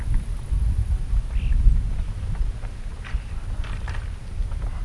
Ploskos, Konitsa, Greece - Ploskos Soundscape
This is a collage of sounds all recorded yesterday on an Olympus LS 14 as we walked from the Katfygio (Refuge Hut) to Ploskos at 2397m in the Tymfi range of mountains. There was a fair breeze and glorious sunshine. We made our way through the limestone pavements and rock rivers, sounding like crockery. We could hear Rock Pippits, Choughs (please correct me if wrong)and in the distance some chamois descending from the climbers peak (the real peak is inaccessible to all but the insane!
6 September, 13:28